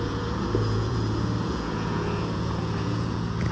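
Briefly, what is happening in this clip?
Case 125B tracked excavator's diesel engine running steadily as the machine digs into a pile of tree stumps and brush, with sharp cracks and snaps now and then from branches and roots breaking under the bucket.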